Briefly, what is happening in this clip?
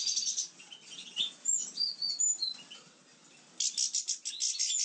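Several caged songbirds singing and twittering at once.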